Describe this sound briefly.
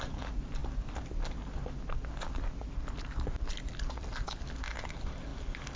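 A person eating close to the microphone, mukbang-style: biting and chewing food with many irregular short crunches and clicks.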